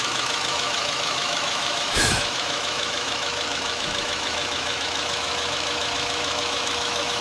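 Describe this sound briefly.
Mazda B2000 pickup's four-cylinder engine running steadily with a misfire on cylinder two, which the scope traces to a lean condition from a bad fuel injector.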